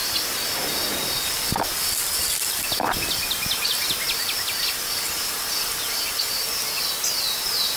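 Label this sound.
blowing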